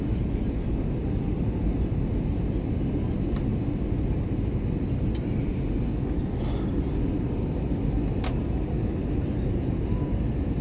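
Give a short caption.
Steady low rumble of a passenger airliner's engines and airflow, heard inside the cabin in flight, with a few faint clicks.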